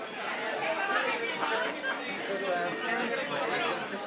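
Many people talking over each other: the overlapping chatter of a crowded café.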